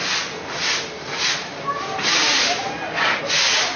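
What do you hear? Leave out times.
Short grass hand broom sweeping a cement floor.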